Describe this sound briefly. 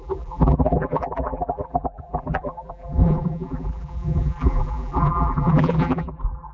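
Muffled underwater rumbling and gurgling of river water moving around a GoPro in its housing as a free diver swims.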